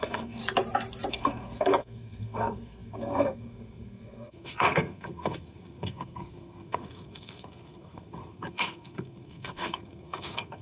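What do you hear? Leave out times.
Soup simmering in a stainless steel pot, with a silicone spatula stirring it and knocking against the pot now and then.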